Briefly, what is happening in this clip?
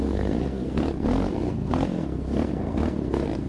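Yamaha Raptor 700R quad's single-cylinder engine under way on a dirt trail, revving up and easing off repeatedly.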